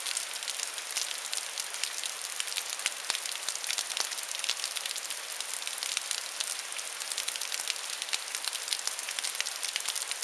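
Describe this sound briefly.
Thunderstorm rain falling steadily: a dense, even hiss of countless small drop impacts.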